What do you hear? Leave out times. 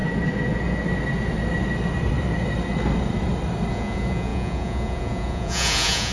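Taiwan Railways EMU900 electric multiple unit pulling out of an underground platform: a steady rumble of the moving cars with the traction motors' whine climbing in pitch as it gathers speed.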